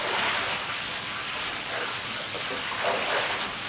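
Steady rush and light splashing of water in a backyard swimming pool.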